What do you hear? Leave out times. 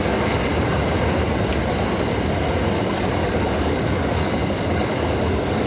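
A CBH grain train passing close by.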